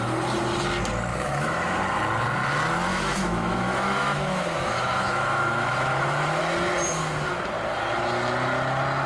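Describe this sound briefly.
Small turbocharged four-cylinder Abarth 500 hatchbacks accelerating hard away, one after another. The engine note climbs through each gear and drops back at every upshift.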